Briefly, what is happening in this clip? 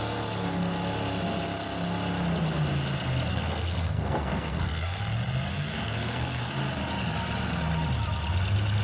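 Demolition derby pickup truck engines running and revving, the pitch rising and falling again and again.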